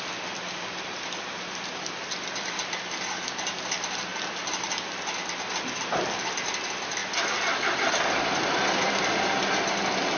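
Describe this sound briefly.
Steady rain falling on a wet concrete pier, a dense patter of drops over a low steady hum.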